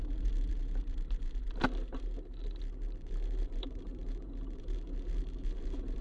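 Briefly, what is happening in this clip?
Slow stop-and-go street traffic heard from a vehicle-mounted action camera: a steady low rumble and engine hum, with scattered short clicks and knocks throughout.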